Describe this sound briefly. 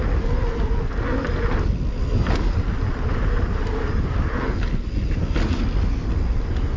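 Mountain bike descending a dirt flow trail: wind buffeting the microphone with a heavy low rumble, tyres rolling on packed dirt, and frequent short clicks and knocks as the bike rattles over bumps.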